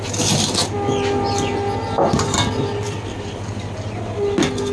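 Stainless steel bowls, plate and spoon clinking as food is served, with the sharpest clinks about two seconds in and again near the end. A steady pitched tone sounds in the background for about two seconds and returns briefly near the end, over a low steady hum.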